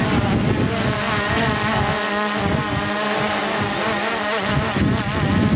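DJI Mavic Pro quadcopter hovering in strong wind, its propellers buzzing with a pitch that wavers up and down as the motors correct for the gusts.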